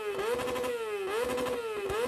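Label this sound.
motorcycle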